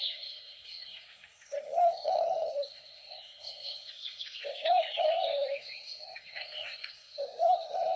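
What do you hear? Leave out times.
Mourning dove cooing.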